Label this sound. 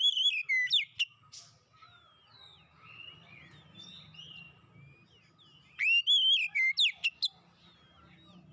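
magpie-robin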